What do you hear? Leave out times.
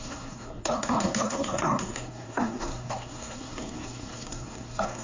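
Wire whisk beating thick gram-flour batter in a stainless steel bowl, its wires clicking and scraping against the metal.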